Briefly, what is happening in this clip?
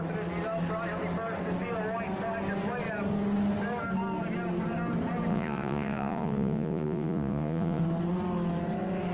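Several sport compact race cars' four-cylinder engines running hard around a dirt oval, their pitch rising and falling as they accelerate and lift through the turns.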